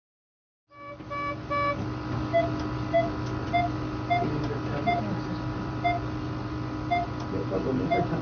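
Patient monitor beeping, starting about half a second in with three quick beeps, then a steady run of short single beeps a little under a second apart that keep time with the patient's pulse, over a steady electrical hum.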